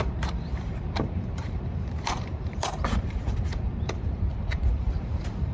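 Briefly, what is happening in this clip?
The plastic engine cover of a STIHL FS250 brush cutter being pressed and fitted back on by hand: a scatter of small plastic clicks and knocks.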